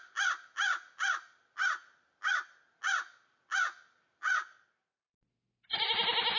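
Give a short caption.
A string of separate animal clips.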